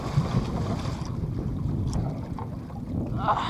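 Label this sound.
boat engine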